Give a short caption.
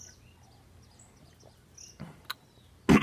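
Small birds chirping again and again in the background.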